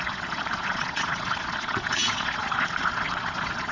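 Chicken and bottle gourd curry bubbling at a boil in a pot, a steady crackle of popping bubbles. A single sharp knock about halfway through.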